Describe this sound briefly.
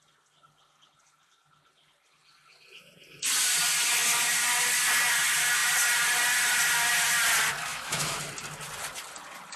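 Homemade circular sawmill with a 52-inch, 32-tooth blade ripping a pine log: three loud cuts, each a rush of noise with a high ringing whine.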